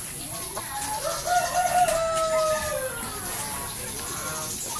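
A rooster crowing once: a long call of about two seconds, starting about half a second in and falling in pitch at its end. A few short chicken clucks follow near the end.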